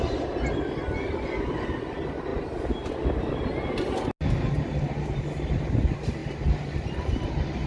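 Aerial cable car running along its haul cable past a tower's sheave wheels: a continuous rail-like rumble and clatter. After a brief dropout about halfway through, a steady low hum joins the rumble.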